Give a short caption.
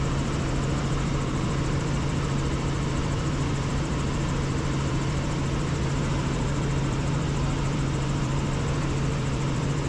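Helicopter in flight: loud, steady engine and rotor noise with a strong low hum that does not change.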